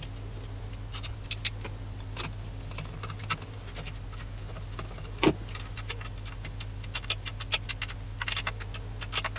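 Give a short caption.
Small hardware being handled and fitted.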